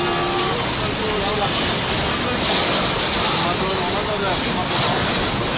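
Tsunami floodwater rushing through a town, a steady loud torrent carrying cars and debris, with long wavering calls and shouts from people rising over it several times.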